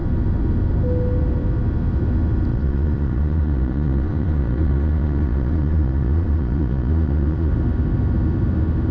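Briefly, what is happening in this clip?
Airliner jet engines at takeoff thrust heard from inside the cabin over the wing.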